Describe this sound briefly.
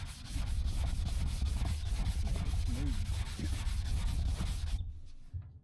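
Sandpaper sanding down a car's body panel during bodywork.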